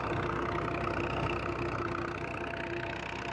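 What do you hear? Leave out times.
Farm tractor engine running steadily as it tows a trailer, heard from the metal trailer bed behind it.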